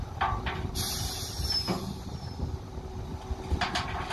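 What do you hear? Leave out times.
Tipper truck's engine running as the hydraulic ram holds the loaded body tipped and sand slides out, with a steady whine for most of the time and several metallic knocks.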